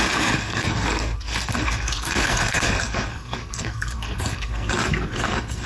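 Crunchy corn chips being chewed: irregular small crunches and clicks close by.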